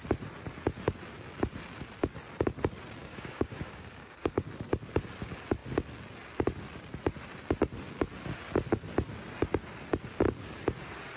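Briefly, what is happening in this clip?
Fireworks finale barrage of rockets (foguetes).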